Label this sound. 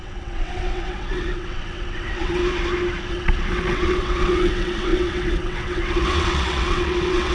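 wind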